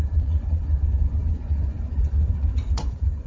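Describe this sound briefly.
Steady deep rumble of background machinery.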